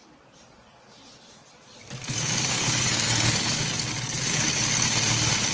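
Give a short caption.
Domestic sewing machine running in three stitching runs.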